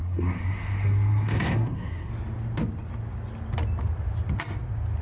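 A handful of sharp metal clicks and knocks as a frozen foil tray is put into a 12-volt travel oven and its door is handled and shut, the loudest about one and a half seconds in. A steady low hum runs underneath.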